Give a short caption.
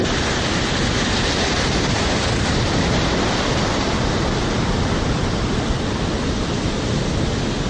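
Ocean surf breaking and foaming in over rocks and shallow reef: a steady, even rushing wash of water.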